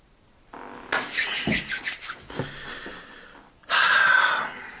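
A man's breathing close to the microphone: faint rustling and a breath drawn in from about a second in, then a loud, hard exhale near four seconds that fades away.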